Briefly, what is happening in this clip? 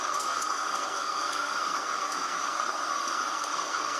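Microcut BNC-6500 flat-bed lathe turning a large metal cylinder, the tool cutting along the work: a loud, steady machining noise with a strong mid-pitched whine, a fainter high tone and a few faint ticks.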